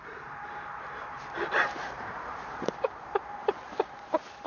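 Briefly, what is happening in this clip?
Crackling firework going off.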